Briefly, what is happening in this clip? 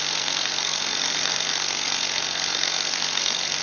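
Heavy electric hammer drill with a long bit boring down into a 12-inch concrete dock pile, its motor running steadily with a high whine.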